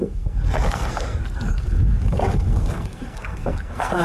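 Water splashing as a hooked largemouth bass thrashes at the surface beside a boat, over a low rumble of wind on the microphone. The loudest splash comes near the end.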